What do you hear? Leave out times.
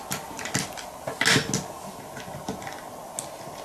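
Plastic Lego bricks clicking as they are pressed together and set down on a wooden table: a handful of scattered clicks.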